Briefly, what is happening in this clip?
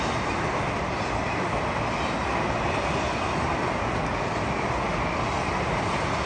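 Freight cars rolling across a steel trestle bridge: a steady, even rumble of wheels on rails that neither rises nor falls.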